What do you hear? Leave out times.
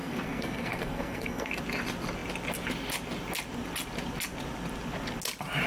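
Close-miked mouth sounds of a person eating cold mixed noodles: chewing, wet lip smacks and clicks, and a few longer slurps of noodles being sucked in.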